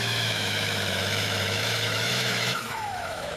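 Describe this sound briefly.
International Harvester 1466 tractor's turbocharged six-cylinder diesel running at full throttle under load while pulling the weight-transfer sled.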